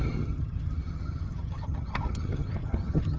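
Scattered light knocks and clicks as a landing net and a trout are handled on the floor of an aluminium boat, over a steady low rumble.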